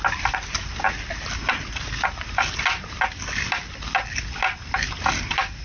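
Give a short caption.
Water buffalo grazing close by.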